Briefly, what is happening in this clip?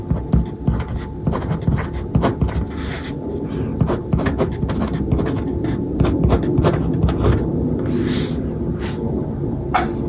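Fine-nib Lamy 2000 fountain pen writing on dot-grid paper: a run of short nib scratches and ticks as letters are formed, with a couple of longer swishing strokes.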